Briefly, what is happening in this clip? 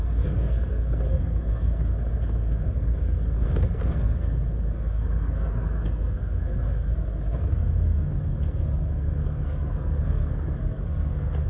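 Scania N94UD double-decker bus engine running as the bus drives along, a steady low drone.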